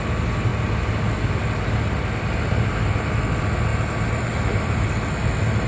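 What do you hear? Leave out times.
Heavy diesel engines of fire engines running steadily at a fireground, a low hum.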